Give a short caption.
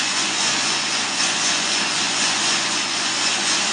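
Coffee-Tech FZ-94 lab coffee roaster running steadily late in a roast: an even hiss with a low hum underneath.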